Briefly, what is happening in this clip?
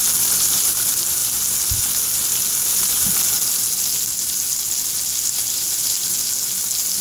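Bacon-wrapped grilled cheese sandwich frying in a skillet: bacon fat sizzling with a steady hiss.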